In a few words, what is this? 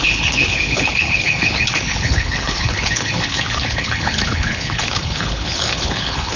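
ambience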